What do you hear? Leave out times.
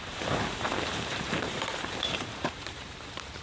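A large tarp rustling as it is handled and folded.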